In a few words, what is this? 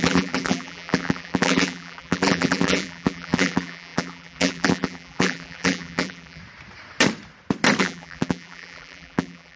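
rifle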